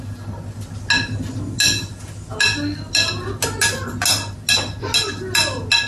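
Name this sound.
kitchen utensils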